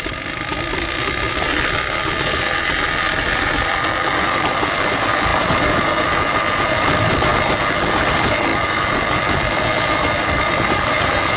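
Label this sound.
vehicle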